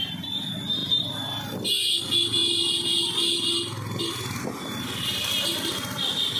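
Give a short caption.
Motorcycle engine and road rumble with wind on the microphone while riding in a group.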